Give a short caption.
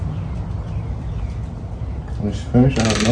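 A domestic cat meowing several times with short falling calls.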